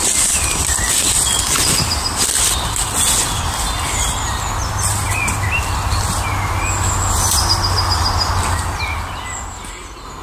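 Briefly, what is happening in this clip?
Footsteps through leaf litter and woodland undergrowth, with small birds chirping and singing throughout.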